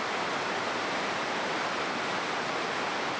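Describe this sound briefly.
Large waterfall: a steady, loud rush of falling water.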